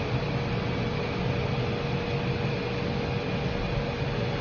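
Steady background machine hum and hiss with a thin, constant whine.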